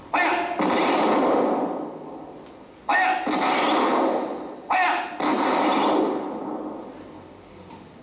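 Three volleys of gunfire from an old film's soundtrack, heard over loudspeakers in a hall. Each volley is a sudden bang, just after a short shout, that dies away over about a second.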